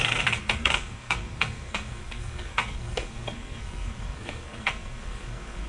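Irregular sharp plastic clicks and taps, a few a second at first and sparser later, as a plastic deli cup is knocked and tapped to empty out its debris.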